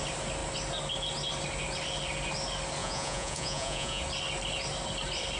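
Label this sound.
animal chirping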